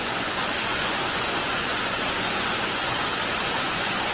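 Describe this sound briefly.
A steady, even rushing noise.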